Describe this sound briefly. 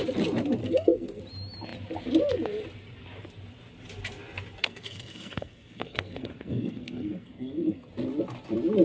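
Desi highflyer (Kalduma) pigeons cooing in their loft.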